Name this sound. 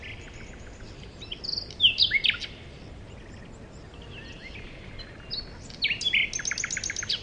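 songbird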